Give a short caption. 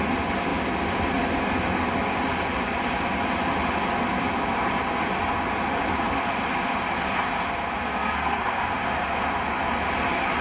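Four turbofan engines of a C-17 Globemaster III running on the ground, a loud, steady jet roar as the aircraft moves on the runway.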